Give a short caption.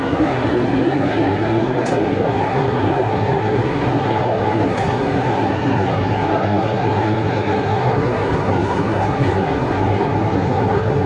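Siemens VAL 208 NG rubber-tyred automated metro running through a tunnel, with loud steady rolling noise.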